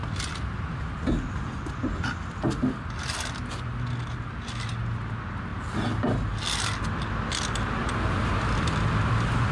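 Scraping and a handful of sharp knocks as a truck-trailer wheel and a long steel tyre-change bar are handled, the loudest knock a little past the middle. Steady road traffic runs underneath and grows louder near the end.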